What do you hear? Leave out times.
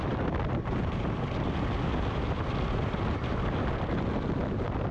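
Rental racing kart's engine running hard under the onboard camera, its pitch rising and falling with the throttle over a heavy rush of wind and track noise.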